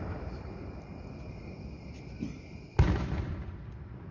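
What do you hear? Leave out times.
Aerial firework shells bursting.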